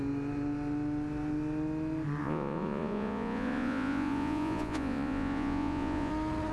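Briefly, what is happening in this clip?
Triumph Street Triple's inline three-cylinder engine accelerating hard, its note climbing through the gears with three quick upshifts.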